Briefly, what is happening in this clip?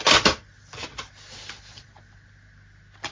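Plastic DVD case and disc being handled.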